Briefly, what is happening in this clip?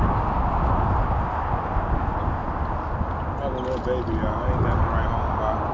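Wind rumbling steadily on the microphone over open water.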